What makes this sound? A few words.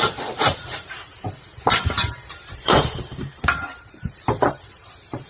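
hammer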